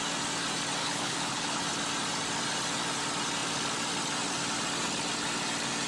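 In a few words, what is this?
aircraft engine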